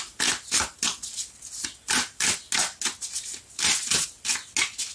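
A deck of oracle cards being shuffled by hand: a string of short, soft card slaps and flicks, about two or three a second, with uneven gaps.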